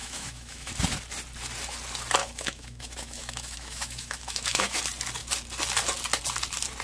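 Plastic bubble wrap crinkling as hands pull it open and peel it off a phone: a dense, irregular run of small crackles.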